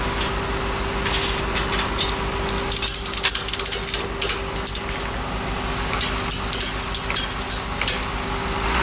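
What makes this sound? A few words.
truck engine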